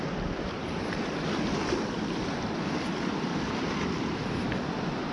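High, fast river water rushing through a dam's open spillway gates: a steady rushing noise, with wind buffeting the microphone.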